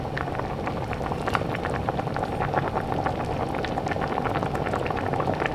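Mutton yakhni (stock) with soaked basmati rice boiling in a large pot: steady bubbling with frequent small pops, the rice cooking in the stock.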